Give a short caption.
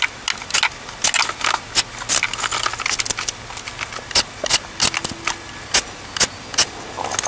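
Irregular sharp clicks and taps of cabinet doors and hinge hardware being handled and taken off, coming in dense clusters at times.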